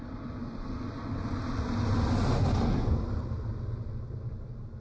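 A vehicle driving past on a road: its engine and tyre noise swell as it approaches, are loudest about two and a half seconds in, then fade away as it moves off.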